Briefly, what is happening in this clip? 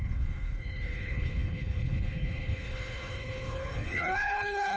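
Electric motor of a scratch-built RC F-18 jet whining steadily at low throttle.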